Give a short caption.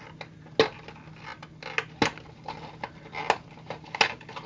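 Hands handling a small cardboard toy box.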